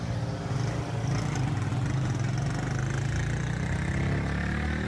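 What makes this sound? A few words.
vehicle engine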